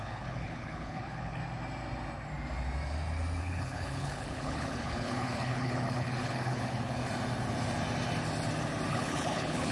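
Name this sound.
scraper engine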